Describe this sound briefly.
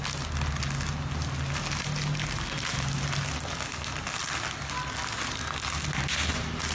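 Plastic courier mailer bag crinkling as it is cut with scissors and pulled open by hand, with scattered sharp crackles.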